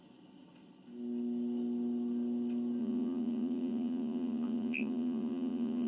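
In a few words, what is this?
treadmill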